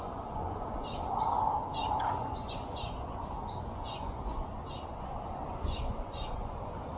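Small birds chirping: a string of short, high chirps, roughly two a second, over steady background noise.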